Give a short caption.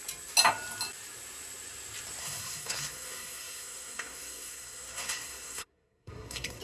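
Water at a rolling boil in a metal wok, with a wire-mesh spider strainer scraping and clinking against the pan as blanched seafood is scooped out.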